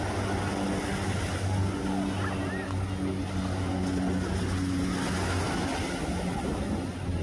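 A boat engine running steady, its pitch shifting a little now and then, over small waves washing onto the sand and wind on the microphone.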